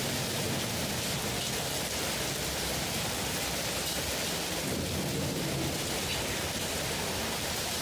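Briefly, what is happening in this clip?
Heavy rain pouring steadily.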